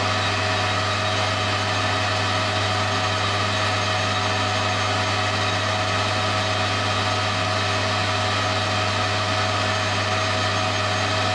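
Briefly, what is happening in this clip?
Metal lathe running steadily with the part spinning, an even motor and drive hum that holds the same pitch throughout.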